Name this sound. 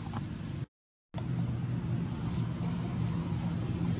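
engine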